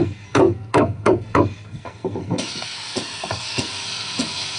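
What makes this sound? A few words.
hammer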